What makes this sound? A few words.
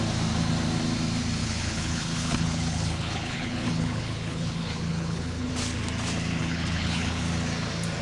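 ride-on mower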